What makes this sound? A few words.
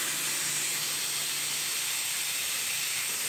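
tire valve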